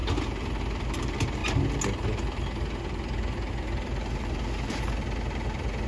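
Tractor engine idling steadily, with a few short clicks and knocks about one to two seconds in and once more near the end as a sack of wheat seed is handled over the seed drill.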